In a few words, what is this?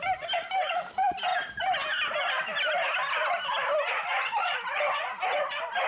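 beagle pack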